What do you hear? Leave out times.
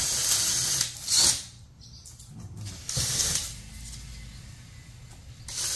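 Power drill run in a series of short bursts, boring a hole down through pink foam insulation board glued to the module.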